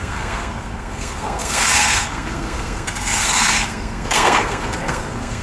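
Three rasping scrapes, each about half a second long and about a second apart; the last one starts more sharply.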